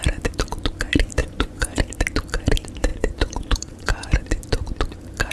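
Close-miked ASMR trigger sounds: fast, irregular crisp clicks and crackles, several a second, right at a sensitive microphone, with a faint whisper-like breath now and then.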